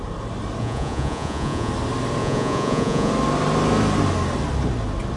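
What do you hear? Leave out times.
Subaru Legacy Touring Wagon 2.0i's EJ20 flat-four (boxer) engine being free-revved while parked, heard at the tailpipe.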